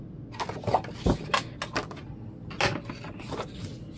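Paper being handled and shifted around a paper trimmer and cutting mat: soft rustles and light taps, with one sharp click about three quarters of the way through.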